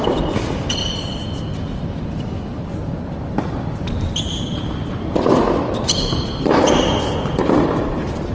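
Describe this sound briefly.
Tennis practice rally on an indoor hard court.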